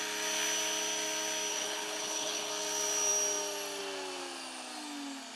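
Radio-controlled model helicopter's motor and rotor running with a steady high whine as it settles onto the pad, then spooling down after touchdown about four seconds in, falling in pitch as the rotor slows. A few light clicks near the end.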